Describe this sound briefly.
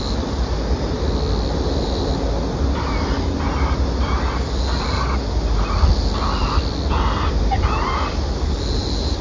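Steady low outdoor rumble.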